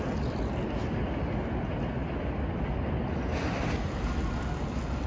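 Steady street noise from road traffic: a continuous low rumble, with a brief rise about three and a half seconds in.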